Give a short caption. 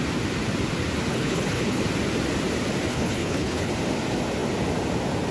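Ocean surf breaking and washing up a sandy beach: a steady rush that swells and eases as each wave comes in.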